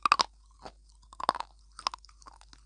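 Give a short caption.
Close-miked ASMR biting and chewing of a hard, dry pink block, with sharp crunchy snaps scattered throughout.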